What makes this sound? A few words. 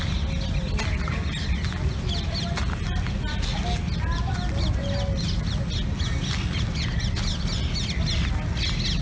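birds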